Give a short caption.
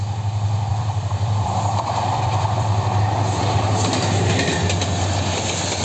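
Bangladesh Railway intercity express train passing close at speed.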